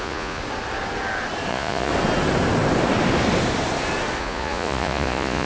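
Ocean surf breaking on a sandy beach: a steady wash of waves that swells about one and a half seconds in and eases again after about four.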